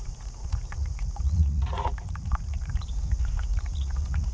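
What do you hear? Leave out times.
Insects keep up a steady high-pitched chorus, broken by scattered irregular clicks and knocks and a low rumble that comes and goes.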